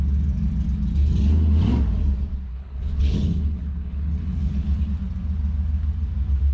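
A 1957 Chevrolet's engine running with a deep, steady rumble, revved up twice (about one and a half and three seconds in) as the car is driven through deep snow.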